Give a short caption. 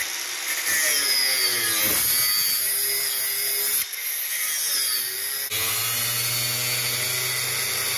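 An angle grinder with a thin disc grinds into a steel knife blade, its whine dipping and rising with the load.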